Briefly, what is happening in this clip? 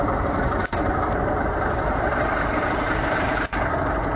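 WDS6 diesel shunting locomotive running light.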